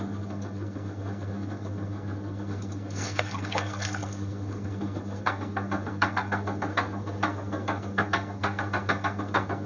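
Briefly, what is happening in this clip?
Wet clay squelching and swishing under a potter's hands on a spinning potter's wheel, over the wheel motor's steady low hum.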